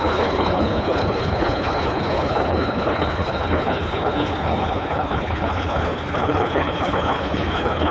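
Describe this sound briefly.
English Electric Class 40 diesel locomotive working a train, its turbocharger whistle wavering in pitch over the engine noise.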